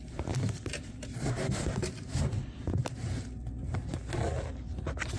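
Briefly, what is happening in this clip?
Rattles, scrapes and sharp metallic clicks of a Torx bit and a steel oil drain plug being worked loose and handled by a gloved hand under the oil pan.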